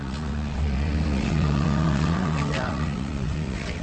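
A motor vehicle passing on the road, its engine drone swelling to a peak midway and then fading.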